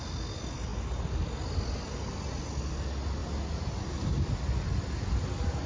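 A steady low outdoor rumble, with a few louder low surges about four and a half seconds in.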